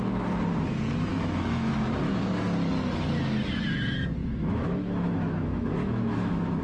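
A car engine revving up and down again and again, as for a burnout, under a loud broad hiss. A thin high squeal sounds for about a second in the middle and cuts off suddenly about four seconds in, along with much of the hiss, while the engine keeps revving.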